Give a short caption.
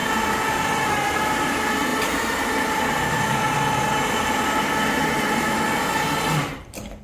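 Powered carpet-cleaning extraction head running as it is pushed across carpet: a steady whine of the motor and vacuum suction, wavering slightly in pitch.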